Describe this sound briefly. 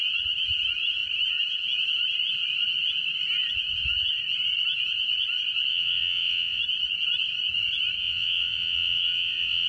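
Dense chorus of frogs and toads calling from a pond: a continuous, shimmering high-pitched trilling.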